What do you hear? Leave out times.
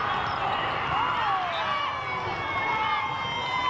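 The din of a busy volleyball hall: many overlapping voices of players and spectators from the surrounding courts, with volleyballs being hit and bouncing as scattered sharp knocks throughout.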